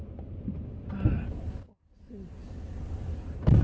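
Car cabin noise with short hisses of escaping air, the loudest a sharp burst near the end. The driver takes it for air leaking out of a flat tyre, but it comes from the car alongside, not his own tyre. The sound drops out briefly at about the halfway point.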